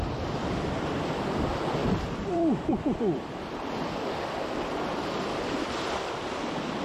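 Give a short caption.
Whitewater rapids rushing and splashing around a kayak as it runs down through them, with wind on the microphone.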